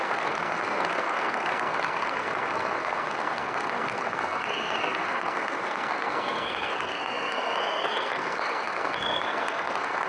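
Audience applauding steadily, with a few high gliding tones over it about halfway through and near the end.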